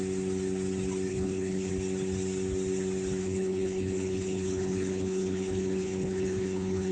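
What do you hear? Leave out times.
Motorboat engine running steadily at a constant pitch, with an even hiss of water and wind over it.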